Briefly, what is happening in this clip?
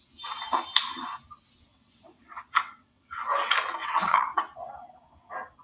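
Brief, indistinct speech from call participants heard through a video call, in short scattered phrases.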